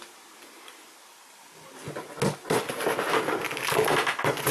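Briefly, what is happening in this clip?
Cardboard fireworks box being handled and turned.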